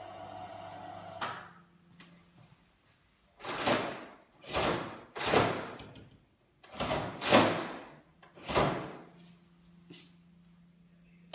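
Burglar-resistant external venetian blind with aluminium CDL slats jerked upward about six times, its bottom rail and slats clattering loudly against the push-up lock that holds it down. A steady hum cuts off about a second in.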